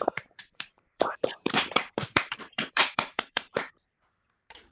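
A few people clapping over a video call, the claps fading out about four seconds in.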